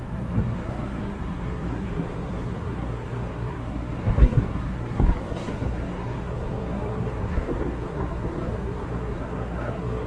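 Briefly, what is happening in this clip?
A steady low mechanical hum, like an idling engine.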